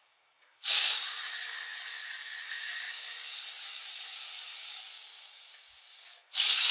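Air ratchet running twice, a sharp rush of exhaust-air hiss over a steady motor whine, backing out the 10 mm radiator bolts. The first run starts about half a second in and fades over about five seconds; the second starts loud near the end.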